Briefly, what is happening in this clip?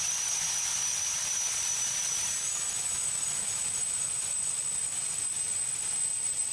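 Shay geared steam locomotive working past with its train.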